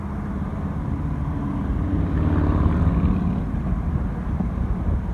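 Low engine rumble of a passing motor vehicle, swelling to its loudest about two and a half seconds in and then easing off.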